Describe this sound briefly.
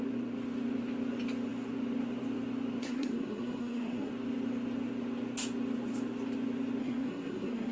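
Steady mechanical hum.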